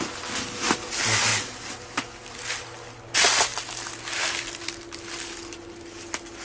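Footsteps crunching and rustling on dry leaves and debris on wooden cellar steps, in irregular bursts, with the loudest crunch about three and a half seconds in.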